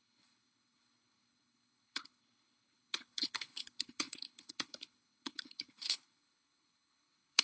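Typing on a computer keyboard: a couple of separate key clicks, then two quick runs of keystrokes, and a single sharper click near the end.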